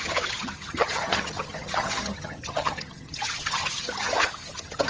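River water splashing and pouring as a plastic jug is dipped into a shallow river and emptied over a person's head, in irregular splashes.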